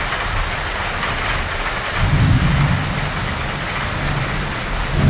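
Steady rain falling in a thunderstorm, with two short low rumbles, one about one and a half seconds in and one near the end.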